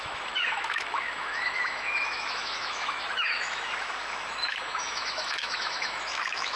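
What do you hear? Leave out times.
Shallow stream flowing steadily over a stony bed, with short bird chirps now and then.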